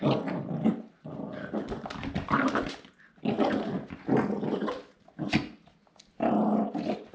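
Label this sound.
dog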